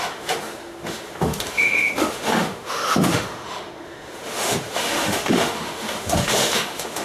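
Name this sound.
body movement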